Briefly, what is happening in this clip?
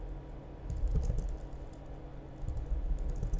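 Typing on a computer keyboard: irregular runs of key clicks.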